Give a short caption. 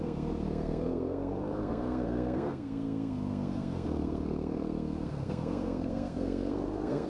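Enduro motorcycle engine under way on a trail, its revs rising and falling over and over as the throttle is worked. A couple of brief sharp knocks cut through.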